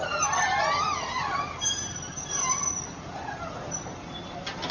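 Amphibious excavator's diesel engine running low and steady, with wavering high-pitched squeals over it in the first couple of seconds.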